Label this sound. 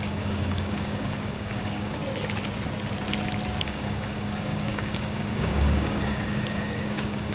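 ambient noise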